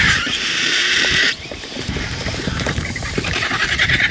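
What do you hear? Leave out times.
A crowd of white-backed vultures squabbling at a carcass, giving harsh squealing and hissing calls in repeated bursts, with rustling and knocking from their jostling.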